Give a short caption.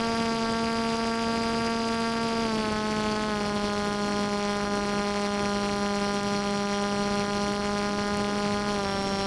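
Electric brushless outrunner motor and APC propeller of an MSComposit Swift II flying wing, with a steady, pitched whine.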